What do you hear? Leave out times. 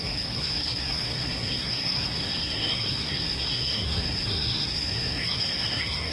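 Outdoor bush ambience: a steady, high insect drone throughout, with short bird chirps and whistles scattered over it.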